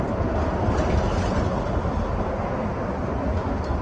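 Steady rumble and running noise of a moving vehicle.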